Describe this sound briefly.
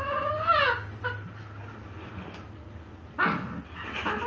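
A puppy whining and yipping in drawn-out pitched cries that bend up and down.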